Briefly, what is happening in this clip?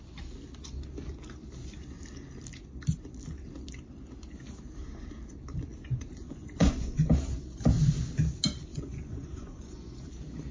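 Someone eating close to the microphone: chewing, with scattered clicks and scrapes of a fork on a painted ceramic plate.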